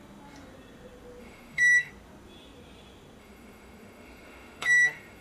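Black Beauty microwave oven's keypad beeping twice, about three seconds apart, as the power level is set to high (P100).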